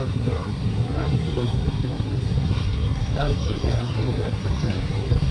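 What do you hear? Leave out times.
Busy city road traffic heard from a motorcycle moving through it: a steady low engine and road rumble, with voices now and then.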